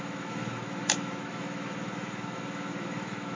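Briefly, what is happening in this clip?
A few isolated clicks from keyboard and mouse use at a computer during code editing.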